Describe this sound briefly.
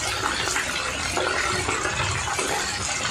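Marinated chicken pieces deep-frying in hot oil.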